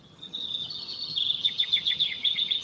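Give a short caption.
Birds chirping and calling.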